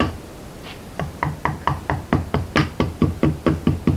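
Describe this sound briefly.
Rubber mallet tapping the camshaft timing sprocket and its chain into place on a Skoda 105 engine block.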